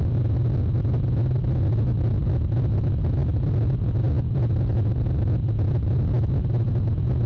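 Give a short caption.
A loud, steady low rumble of noise that stays the same throughout, with no distinct events.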